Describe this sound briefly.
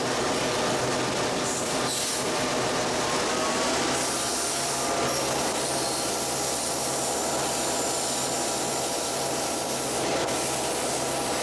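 Train running along the track, with high-pitched squealing from the wheels over the rails.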